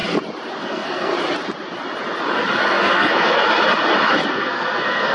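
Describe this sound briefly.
Twin jet engines of an Airbus A320-family airliner moving along the runway.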